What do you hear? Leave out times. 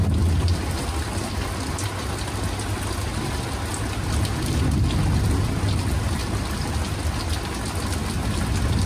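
Steady rain falling in a thunderstorm, with three low rumbles of thunder.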